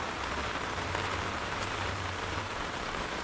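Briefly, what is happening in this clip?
Heavy rain falling steadily on rice paddies and vegetation.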